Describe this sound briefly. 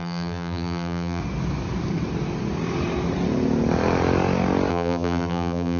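Street traffic with a steady low rumble; a motor vehicle passes.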